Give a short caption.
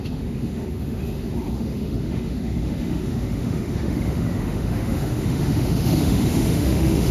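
A pack of box stock racing go-karts with Predator 212-type single-cylinder four-stroke engines running hard around a dirt oval.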